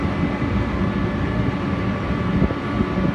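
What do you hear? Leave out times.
Passenger ferry's engines running with a steady drone, heard on board, with a few higher steady whines above the rumble.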